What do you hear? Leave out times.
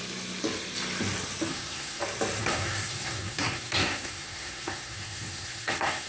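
Metal spoon stirring and scraping chopped onion, green chilli and ginger-garlic paste around a non-stick frying pan in hot oil, over a faint steady sizzle.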